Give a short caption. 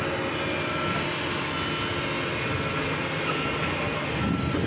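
Diesel engines of hydraulic excavators working, a steady drone.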